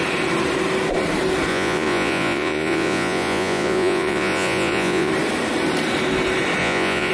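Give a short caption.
Upright vacuum cleaner, the Workhorse, running steadily over carpet, a continuous motor drone with a steady hum.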